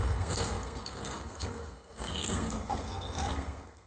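Thin raw potato slices being laid by hand into a hot oiled non-stick frying pan, sizzling softly in about three short spells as slices go down, with light rubbing and handling sounds.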